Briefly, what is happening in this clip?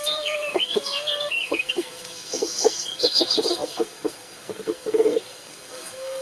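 Domestic hens clucking in short, scattered calls.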